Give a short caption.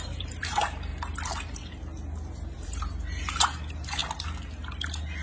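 Water splashing and dripping in a washbasin as hands scoop and pour water over a baby monkey being bathed.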